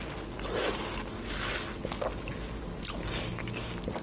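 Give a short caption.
Watermelon being chewed close to a clip-on microphone: wet crunching, smacking and small mouth clicks.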